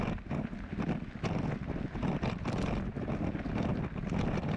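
Wind buffeting the microphone: an uneven low rumble that rises and falls irregularly.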